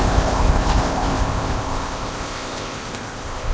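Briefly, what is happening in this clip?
Steady rain, an even hiss.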